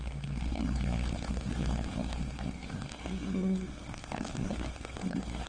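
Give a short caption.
Steady hiss and hum, the typical audio of an analog wireless video link from a model airplane's onboard camera.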